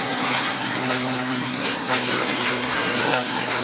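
Two Supermarine Spitfires flying past together, their piston engines and propellers giving a steady, even note.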